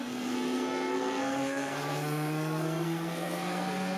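Racing motorcycles circulating on the track: several engines overlap, their pitch rising slowly as they accelerate.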